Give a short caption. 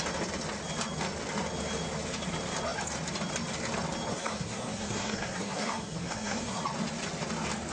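Simex CB rotor crusher bucket on a compact track loader crushing demolition rubble: the loader's engine runs steadily under load over a constant clatter of broken stone and concrete in the bucket.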